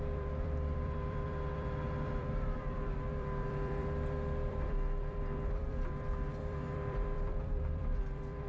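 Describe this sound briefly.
Hitachi ZX48U mini excavator's diesel engine running steadily while it digs, with a steady whine over the engine drone.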